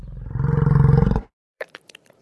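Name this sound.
yak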